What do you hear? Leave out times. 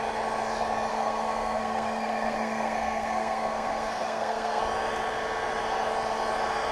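Handheld hair dryer running steadily, blowing wet acrylic pour paint across a canvas.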